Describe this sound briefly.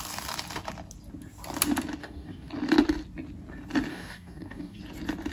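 Flaky baked buttermilk biscuit being broken apart by hand, its crisp layers crackling and crunching in about six short bursts.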